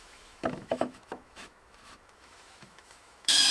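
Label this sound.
cordless drill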